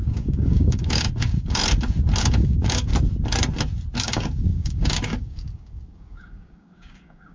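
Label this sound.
ratchet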